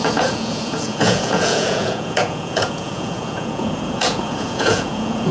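Hand saddle-stitching leather: irregular small sharp clicks and a short soft rasp as blunt harness needles pass through pre-made holes and the bonded polyester thread is drawn through and pulled tight.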